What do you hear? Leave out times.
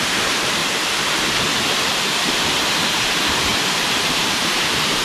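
Poundingmill Branch Falls, a waterfall sliding down a steep rock face, giving a steady, even rush of falling water.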